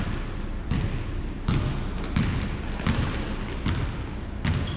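Basketball being dribbled on a hardwood gym floor, about seven bounces at an even pace of a little more than one a second. Short high sneaker squeaks come in a couple of times, near the end most strongly.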